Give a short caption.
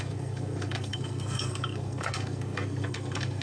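Pine nuts clicking and rattling against a small ceramic bowl as fingers pick out pinches, many small irregular clicks over a steady low hum.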